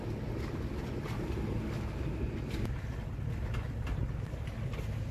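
A boat under way: a steady low rumble of its running motor, with wind buffeting the microphone and water washing past, plus scattered short crackles from the wind.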